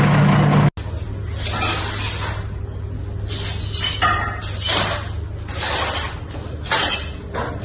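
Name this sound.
fire engine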